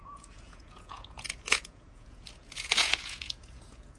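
Crunching and chewing of cream cheese toast close to the microphone: a scatter of short, crisp crunches, the sharpest about one and a half seconds in, with a cluster near three seconds.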